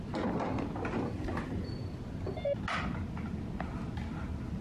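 Light plastic clicks and knocks of a toddler slapping and pressing a plastic activity table toy, over a low steady rumble. A sharper knock comes about two and a half seconds in.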